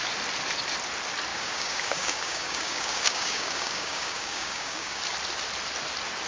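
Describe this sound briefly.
Small sea waves lapping against shoreline rocks: a steady wash of water with a few brief sharp splashes or ticks scattered through it.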